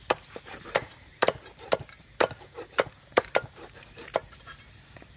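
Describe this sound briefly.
A large kitchen knife chopping crispy fried pork belly on a thick wooden chopping block.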